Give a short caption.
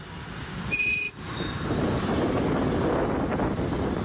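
Road and wind noise from riding a motorbike or scooter through city traffic, with a few short, high-pitched beeps or toots from the traffic around.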